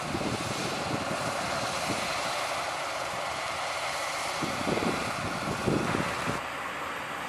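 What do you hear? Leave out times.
Claas Lexion 7500 combine harvester and a John Deere tractor running steadily while harvesting barley: a dense, continuous machinery drone.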